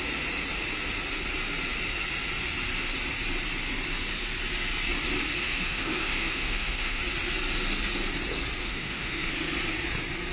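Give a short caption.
A steady hiss that runs on unbroken, easing slightly a couple of times.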